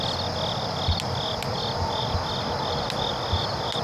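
Insects chirping in an even rhythm, about three chirps a second, over a steady outdoor hiss. A few sharp clicks stand out above it, twice close together about a second in and again near the end.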